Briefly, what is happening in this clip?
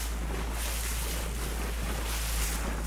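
Small motor boat under way: a steady engine hum under water rushing along the bow.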